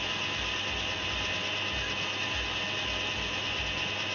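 Metal lathe running with its chuck spinning while turning a brass part: a steady mechanical whir with a high whine.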